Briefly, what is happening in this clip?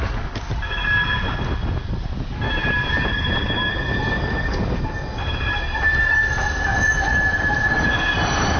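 Train wheels squealing on the rails.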